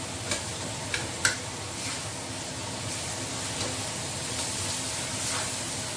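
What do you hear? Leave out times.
Tofu and egg sizzling in chili sambal in a stainless steel wok while a metal spatula stirs and scrapes against the pan, with scattered clicks as it taps the metal.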